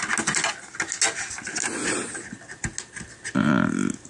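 Fingers working an internal display cable's connector loose inside an opened monitor: faint scattered clicks and scraping handling noise, with a brief muffled low sound about three and a half seconds in.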